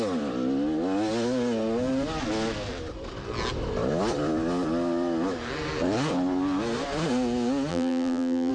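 A dirt bike's engine, heard from the rider's seat, is revved hard and then let off again and again as the bike is ridden round a motocross track. Its pitch climbs and drops several times as the bike corners and then speeds up down a straight, with rough wind and track noise underneath.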